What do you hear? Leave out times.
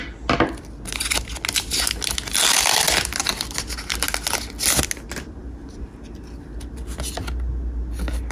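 Foil Pokémon booster pack torn open by hand: crinkling and crackling of the wrapper.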